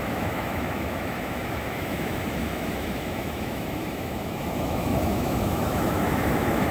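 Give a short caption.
Ocean surf: small waves breaking and washing up over the sand.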